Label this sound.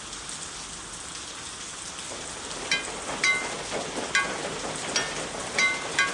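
rain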